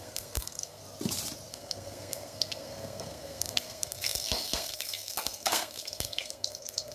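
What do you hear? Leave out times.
Panch phoron seeds frying in hot oil in a kadai: a light sizzle with irregular sharp pops and crackles as the seeds splutter.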